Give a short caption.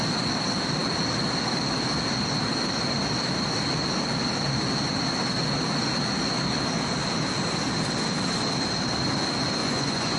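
Steady high-pitched insect chirring, a cricket-like trill holding one pitch without a break, over a faint even hiss.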